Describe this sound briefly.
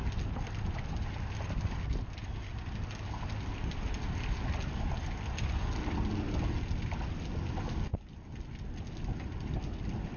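Wind rushing over the microphone of a camera riding on a moving road bike.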